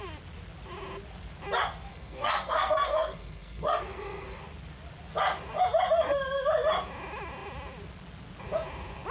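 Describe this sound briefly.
Young puppies whimpering and yelping in short, scattered cries.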